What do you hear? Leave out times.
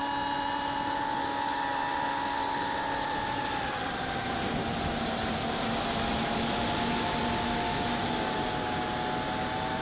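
ZMR 250 mini quadcopter's Multistar Elite brushless motors and propellers whining in flight, heard from onboard, several tones over a steady hiss.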